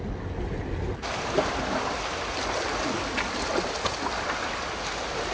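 Steady wash of sea waves against a rocky shore, muffled for about the first second and then full and clear.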